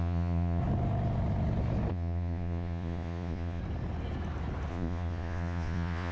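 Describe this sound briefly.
Motorcycle engine running at a steady cruising speed, a constant low drone, heard from a camera mounted on the bike's handlebars.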